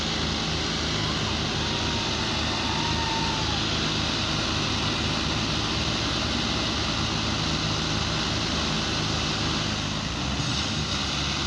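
Diesel engines of several Belarus tractors running hard under load, chained together to haul a loaded sugarcane trailer through mud; a steady, heavy engine drone.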